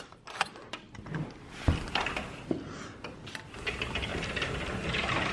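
Balcony door being opened: several sharp clicks of the latch and handle, then a quick rattling and clattering of the door in its frame as it is pushed open.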